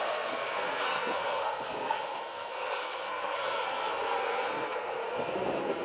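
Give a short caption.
Airbus A320 airliner's jet engines heard through touchdown and rollout.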